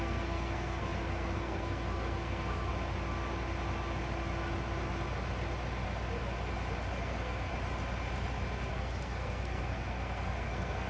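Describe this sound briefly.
Steady city street ambience with a low hum of vehicle engines running.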